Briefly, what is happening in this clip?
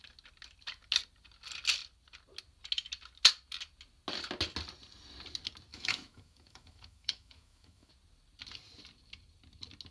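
Hard plastic toy robot parts clicking and rattling as a DX Kerberios combining robot is handled and its pieces are pulled off and snapped into place. The clicks come irregularly.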